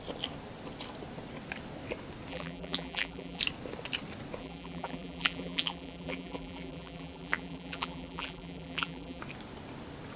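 Close-up eating sounds: a person chewing a mouthful of rice and paksiw milkfish belly, with scattered short wet mouth clicks and smacks.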